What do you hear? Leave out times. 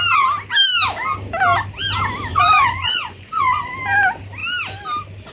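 Newborn kittens, two days old, mewing.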